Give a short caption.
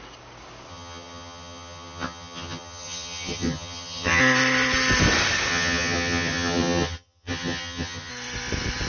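A power tool running in four loud bursts with a steady whine, each ending abruptly.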